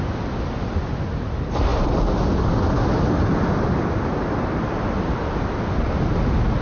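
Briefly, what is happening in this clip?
Surf with wind.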